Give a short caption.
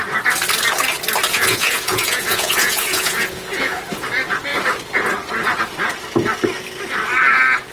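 A group of pigs eating from a trough: rapid, dense chomping and smacking with grunts.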